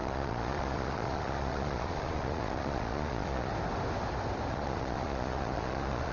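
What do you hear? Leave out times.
Small propeller airplane in flight, its engine and propeller running at a steady cruise with a loud, unchanging low drone.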